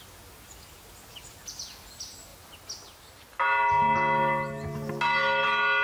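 Church bell in its tower, swung by hand, striking twice, about three and a half seconds in and again a second and a half later, each stroke ringing on.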